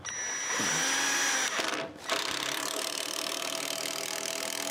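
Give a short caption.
Cordless impact driver driving 3-inch screws through a pine bench board into a support cleat.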